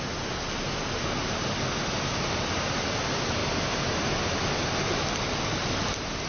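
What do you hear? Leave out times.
Waterfall cascading over rocks: a steady rush of water.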